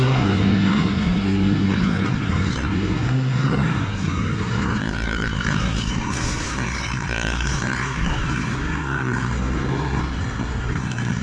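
Snow bike engine running under load in deep snow, its revs rising and falling as the throttle is worked.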